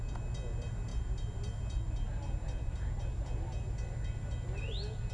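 Railroad grade-crossing warning bell ringing in a steady rhythm of about four strikes a second, signalling that the gates are coming down for an approaching train, over a low rumble.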